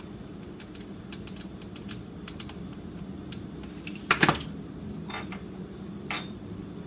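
Scattered light clicks and taps of small craft items being handled on a countertop, with a louder clatter about four seconds in and two short ringing clinks after it.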